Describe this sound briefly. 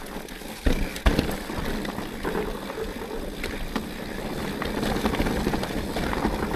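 Orbea Rallon mountain bike riding over a rough, washed-out dirt trail: knobby tyres rolling and crunching over the ground, with frequent sharp knocks and rattles as the bike hits rocks and bumps.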